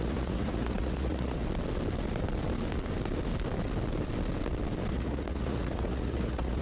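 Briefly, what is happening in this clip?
Motorcycle cruising at highway speed: heavy wind rushing over the microphone over the engine's steady drone and tyre noise.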